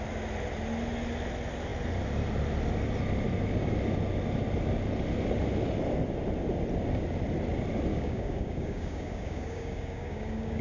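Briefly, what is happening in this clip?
BMW F800GS parallel-twin engine running under way, its note rising and falling a few times as the rider changes speed, over a heavy rush of riding wind.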